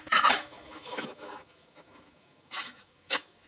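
Small metal parts handled on a table saw: two sharp clicks close together as a steel piece is set into the throat insert, then light scraping. A brief scrape and one more sharp click follow near the end.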